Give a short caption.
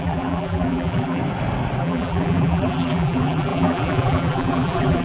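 John Deere combine harvester running as it harvests dry corn.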